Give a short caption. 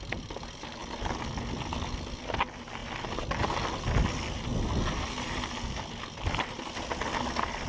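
Mountain bike riding fast down a rough dirt singletrack: wind buffeting the microphone as a heavy rumble, with tyres crunching over dirt and rocks and many short knocks and rattles from the bike.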